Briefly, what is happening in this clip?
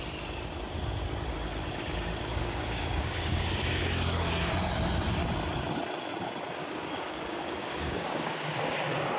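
Vehicles driving out past on the road.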